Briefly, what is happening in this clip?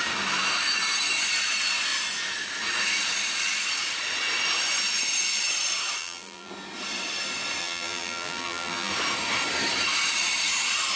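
Freight train of coal hopper cars rolling past at close range: steady rumble and clatter of wheels on the rails with high-pitched wheel squeal.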